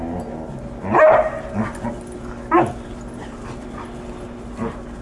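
Dogs barking during rough play: a loud bark about a second in, another shorter one near three seconds, and a fainter one near the end.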